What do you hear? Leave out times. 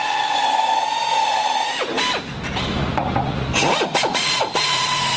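Pneumatic air drill whining at a steady high pitch as it drills out the heads of the rivets holding an aircraft wing skin, with a bit one size smaller than the rivet head.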